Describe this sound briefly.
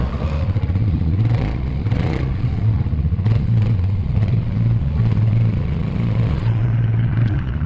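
ATV (quad bike) engine running steadily on the move, with scattered knocks from the ride.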